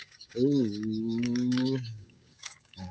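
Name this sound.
man's voice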